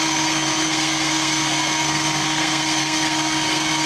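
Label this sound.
blender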